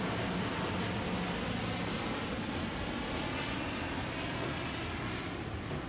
二二八和平紀念公園, Sanchong Dist., New Taipei City - Aircraft flying through
in the Park, Traffic Noise, Aircraft flying through
Rode NT4+Zoom H4n